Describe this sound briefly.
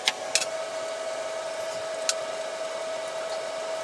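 A steady whirring hum with a constant whine runs throughout. Over it come a few metallic clinks and taps of hand tools and hardware against the cast-iron engine.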